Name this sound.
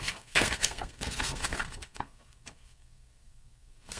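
plastic wrapping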